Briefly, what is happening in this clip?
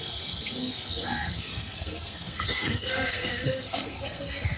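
Small birds chirping with many short, scattered calls.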